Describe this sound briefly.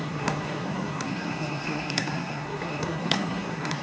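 Metal teaspoon clinking and tapping against a ceramic mug while sugar is stirred into milky coffee.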